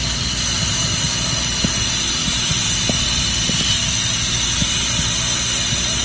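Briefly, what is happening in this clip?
Steady hiss of water running through a toilet's slowly opened supply shut-off valve and fill line, with a few faint ticks.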